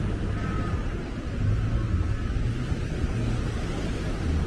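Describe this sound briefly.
Outdoor ambience with an uneven low rumble and a steady haze throughout, with no single distinct event.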